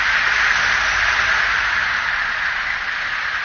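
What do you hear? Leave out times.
Street traffic.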